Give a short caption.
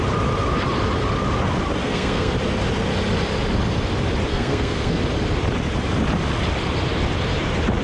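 Go-kart engine running at speed under a heavy wash of wind and road noise. Its tone drifts slowly up and down as the kart speeds up and slows.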